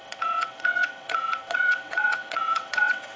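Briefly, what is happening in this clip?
Telephone line tones.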